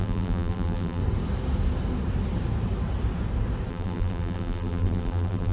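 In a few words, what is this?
car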